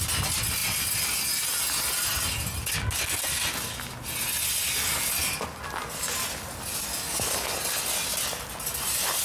Srem, Zwirowa road, old paved road towards hospital - steel tape and a cat
dragging a long, twisted, found on a nearby construction site steel tape on the paved road. suddenly a young cat ran out from the site interested in the moving tape, chasing it and meowing.
Srem, Poland, 20 April 2014